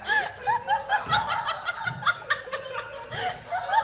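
People laughing: a run of short, repeated chuckles and giggles.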